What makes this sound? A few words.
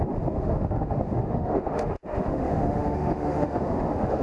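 motorcycle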